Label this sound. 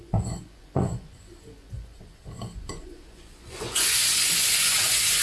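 water tap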